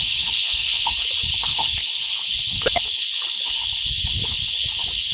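A steady, high-pitched chorus of insects droning on without a break, over a low rumble, with two sharp clicks about three seconds in.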